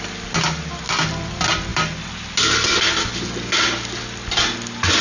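Wooden spoon and wire strainer knocking and scraping against a metal cooking pan as vegetables are tipped in and stirred through pasta: irregular clatters about twice a second, over a low frying sizzle.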